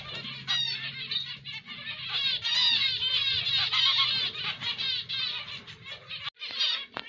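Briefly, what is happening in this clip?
Zebra finches calling.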